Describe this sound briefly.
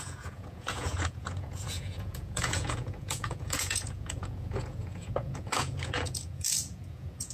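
Stiff plastic blister pack being cut open with a blade and pried off its cardboard card.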